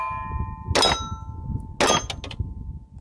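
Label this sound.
pistol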